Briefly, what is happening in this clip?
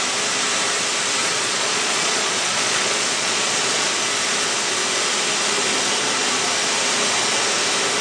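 Track-mounted cutting torch cutting through metal plate with a steady, even hiss.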